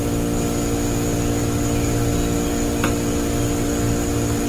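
Steady electrical mains hum, with a single faint click about three seconds in.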